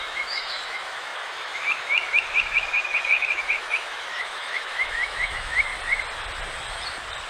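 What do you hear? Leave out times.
Japanese stream frog (kajika frog, Buergeria buergeri) calling: a faint series of short high notes.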